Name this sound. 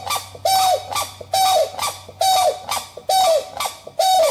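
animal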